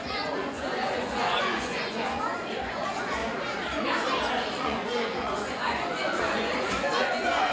Sound effects > Human sounds and actions
Family Restaurant/Bar/Grill - Chatter/Ambience
Kids and adults socializing and chatting in a busy local pizza shop.
ambiance, ambience, ambient, bar, chatter, children, crowd, field-recording, people, restaurant, talking, tavern, voices